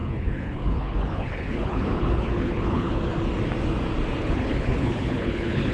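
Motor traffic noise: a steady rumble of engines and tyres, getting a little louder about one and a half seconds in.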